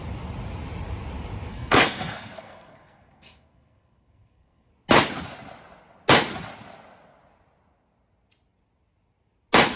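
Five single shots from a Ruger SFAR semi-automatic rifle, each a sharp crack that trails off in a short echo. They come at uneven spacing, the last two less than half a second apart.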